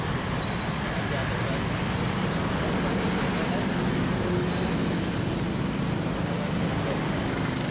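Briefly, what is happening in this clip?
Steady road-traffic noise of cars and motorcycles, heard from a moving vehicle, with a continuous low engine and road rumble.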